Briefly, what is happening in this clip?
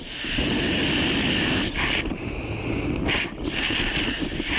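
Loud rushing wind buffeting the microphone of a camera on the SpaceX Dragon test capsule as it descends and its parachutes deploy, broken by several brief dropouts.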